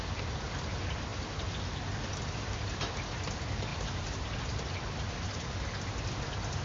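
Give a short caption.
Steady light rain falling on grapevine leaves: an even hiss of rainfall with many scattered single drops ticking through it.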